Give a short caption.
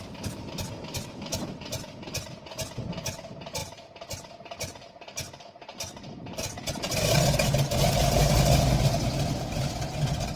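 Grumman Ag-Cat biplane's radial engine cold starting.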